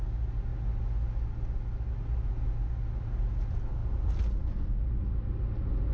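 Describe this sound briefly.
Steady low rumble of a car on the move, engine and tyre road noise picked up by a car-mounted camera.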